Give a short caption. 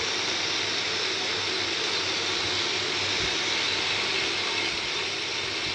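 Metal lathe running at a steady speed, its chuck spinning a workpiece during a turning job: a constant mechanical whir with a hiss over it, and a few faint knocks.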